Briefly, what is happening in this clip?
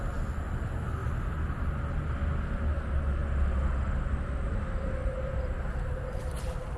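Wind buffeting the camera microphone outdoors.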